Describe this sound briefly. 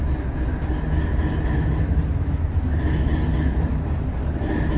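Class 450 'Thumper' DEMU running from the cab, its 4SRKT diesel engine rumbling steadily and its wheels clicking over rail joints.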